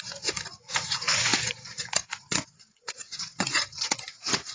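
Machete blade digging and scraping into dry soil and leaf litter: an irregular run of sharp scrapes, chops and dry-leaf crackles.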